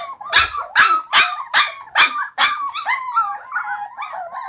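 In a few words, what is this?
dog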